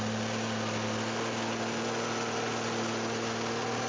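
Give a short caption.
Monster mud truck's engine held at steady high revs while bogging through deep mud.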